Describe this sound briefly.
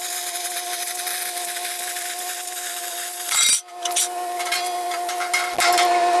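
Plasma cutter cutting steel sheet: a steady hissing whine with a high tone.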